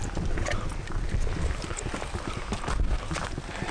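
Footsteps and rustling of people walking at night over rough ground, irregular knocks and crunches over a heavy low rumble on the microphone.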